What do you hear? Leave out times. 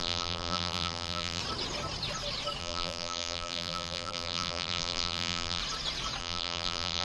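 A steady high hiss with faint, evenly repeated bird-like calls.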